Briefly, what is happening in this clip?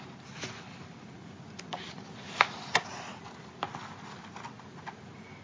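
Paper handling as a softcover zine is picked up, opened and its pages turned: soft rustling of paper with several sharp snaps and taps.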